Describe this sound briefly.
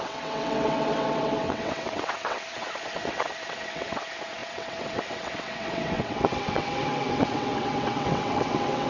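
Boats' horns sounding long, steady blasts at different pitches, several overlapping.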